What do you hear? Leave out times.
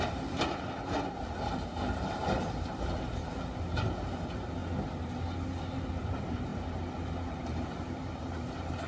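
Volvo crawler excavator's diesel engine running steadily under load while its bucket digs into broken rock. Rock clatters and scrapes against the steel bucket.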